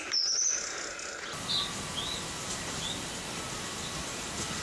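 Bird chirps: a quick run of high chirps about half a second in, then a few fainter single chirps over a steady background hiss.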